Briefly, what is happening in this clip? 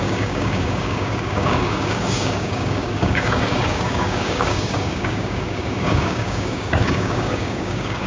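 Wooden spoon stirring grated okra into meat in a hot stainless steel pot: a steady sizzling hiss with scraping. A few sharp knocks of the spoon on the pot.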